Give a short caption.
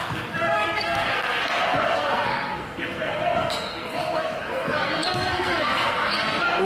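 Basketball game in a gymnasium: a ball bouncing on the hardwood floor among the voices of players and spectators, all echoing in the large hall.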